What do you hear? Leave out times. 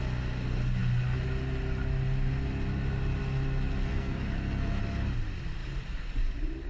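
A 15 hp outboard motor pushing a canoe, running steadily at speed.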